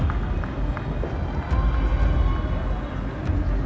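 Outdoor background noise: a steady low rumble with faint voices in the distance and a few light clicks.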